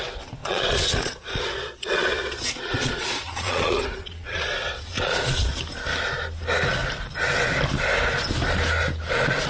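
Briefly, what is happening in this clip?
A man breathing hard and panting as he crawls on his knees through a low, narrow tunnel, with frequent scuffs and scrapes of knees and hands on the dirt floor.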